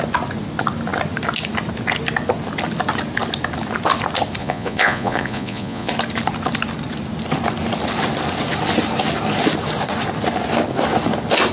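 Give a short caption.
Wet squelching of hands squeezing and lathering soaked, softened soap remnants in thick foam, with irregular sharp pops and clicks as the lather and soap squish between the fingers.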